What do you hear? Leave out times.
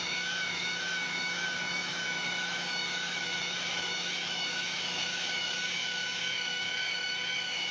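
Makita electric rotary polisher with a wool pad running at a steady whine as it buffs a wet solid-surface countertop.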